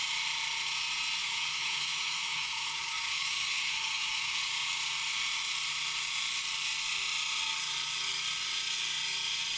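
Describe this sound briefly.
A labradorite slab being ground on a worn, wet 100-grit flat lap wheel: a steady gritty hiss of stone on abrasive over the hum of the lap's motor.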